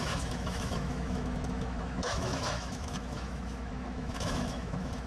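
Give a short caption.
Caterpillar excavator's diesel engine running steadily as its bucket crushes a pickup truck.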